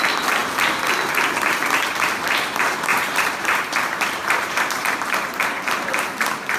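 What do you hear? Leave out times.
Audience applauding.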